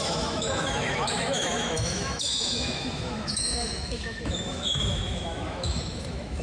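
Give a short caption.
Gym crowd chatter with a basketball bouncing on the hardwood floor, and many short high-pitched sounds that come and go throughout.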